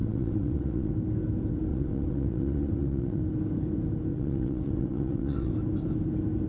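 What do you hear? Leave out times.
Cabin noise of a Boeing 737-700 on approach, heard from a seat over the wing: the CFM56-7B turbofan engines running steadily as a loud rumble with a steady hum.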